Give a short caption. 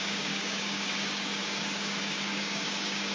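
Liquid boiling hard in a black steel pan on an electric hob: a steady bubbling hiss that holds level throughout, over a constant low hum.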